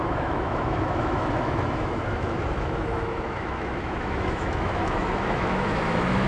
Berlin: Vermessungspunkt Maybachufer / Bürknerstraße - Klangvermessung Kreuzkölln ::: 18.01.2011 ::: 16:51